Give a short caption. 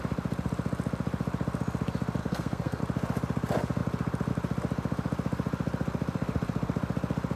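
Small petrol engine of the water pump feeding a high banker, running steadily at an even speed.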